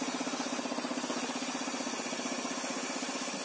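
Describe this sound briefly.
MK5 rock drill boring a 110 mm hole in rock, its hammer striking rapidly in a steady, loud clatter.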